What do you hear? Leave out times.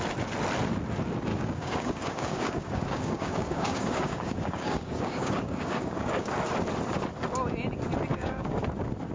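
Strong wind buffeting the camera microphone aboard a sailing catamaran under way, with the rush of water along the hulls.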